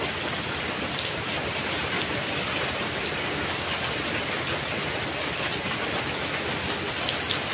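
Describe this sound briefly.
Steady rain falling: an even hiss with a few single drops ticking out here and there.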